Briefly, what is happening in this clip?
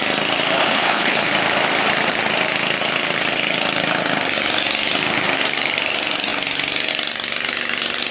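Steady rushing noise of waves breaking on the beach, with a motor running under it.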